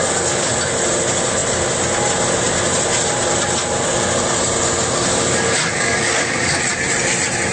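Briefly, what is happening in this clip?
Ore milling plant machinery running steadily, a continuous mechanical hum made of several held tones over an even noise.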